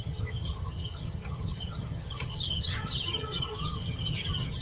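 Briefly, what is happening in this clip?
Insects chirring steadily in a high band, with birds chirping now and then over it; a faint low wind rumble underneath.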